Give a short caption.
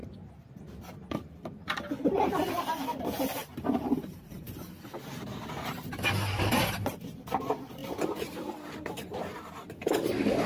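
Wet cement being rubbed and scraped smooth over a roof tile mold by hand, in irregular gritty strokes with occasional sharper scrapes and taps.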